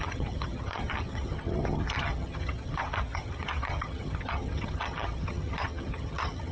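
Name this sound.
Rubik's cube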